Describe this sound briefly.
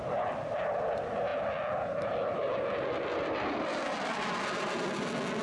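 Loud, continuous jet noise from a Dassault Rafale C fighter's twin Snecma M88 turbofans as it manoeuvres in a display.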